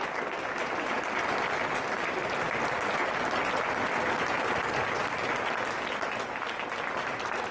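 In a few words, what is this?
applause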